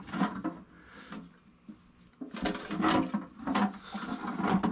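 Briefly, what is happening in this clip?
A run of knocks and scrapes of things being handled.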